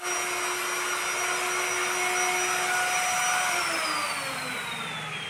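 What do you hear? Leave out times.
A motor-driven machine running with a loud, steady whine over a rushing noise.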